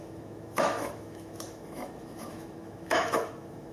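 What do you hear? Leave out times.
Chef's knife chopping okra on a wooden cutting board.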